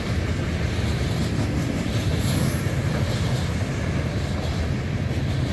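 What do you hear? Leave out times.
Grain train of covered hopper cars rolling past: a steady rumble of steel wheels on rail, with a regular clickety-clack of wheels over rail joints and a faint wheel squeal.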